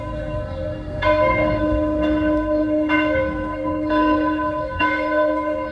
Extract 3: Pankow Church bells, trams, tyres on cobbles. The 5 Pankow Soundwalks project took place during spring 2019 and April 27 2020 was the first anniversary. In celebration I walked the same route starting at Pankow S&U Bahnhof at the same time. The coronavirus lockdown has made significant changes to the soundscape. Almost no planes are flying (this route is directly under the flight path into Tegel Airport), the traffic is reduced, although not by so much, and the children's playgrounds are closed. All important sounds in this area. The walk was recorded and there are six extracts on the aporee soundmap.